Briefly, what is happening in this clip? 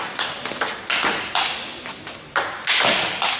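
Table tennis rally: the ball clicks sharply off the bats and the table in a quick back-and-forth, with a short ring after each hit.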